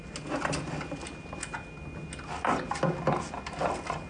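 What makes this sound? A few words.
filament loader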